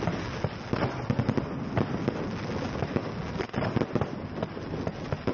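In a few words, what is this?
fireworks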